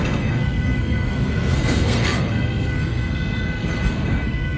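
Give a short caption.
Union Pacific double-stack intermodal freight train rolling through a grade crossing.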